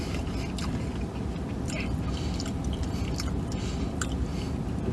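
A man chewing a fried chicken finger with his mouth close to the microphone, with small, irregular wet mouth clicks. Under it is a steady low hum of the vehicle cabin.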